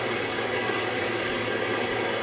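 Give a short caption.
Handheld gas torch burning with a steady hiss, its blue flame heating a brass joint for silver soldering.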